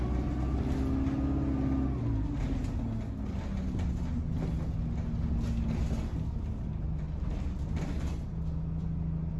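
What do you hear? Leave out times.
Alexander Dennis Enviro200 single-decker bus heard from inside the passenger saloon: the diesel engine runs under a constant low rumble, its note rising and falling several times as the bus accelerates and eases off. A few short knocks and rattles come from the body.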